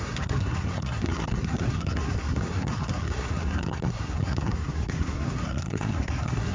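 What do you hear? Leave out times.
Steady low rumble of wind and road noise on the microphone of a moving bicycle.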